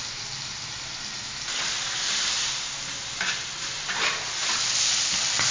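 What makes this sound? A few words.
wok frying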